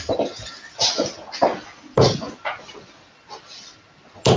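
Two steel-tip darts striking a bristle dartboard with sharp thuds, one a little past halfway and one near the end, about two seconds apart. Before them comes a short rustle of darts being pulled from a board.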